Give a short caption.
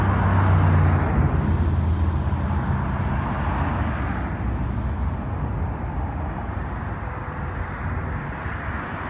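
Street traffic recorded on location.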